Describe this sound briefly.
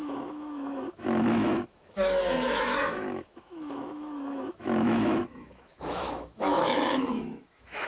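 Rhinoceros calling: a string of about a dozen loud calls, some short and some drawn out, with brief pauses between them.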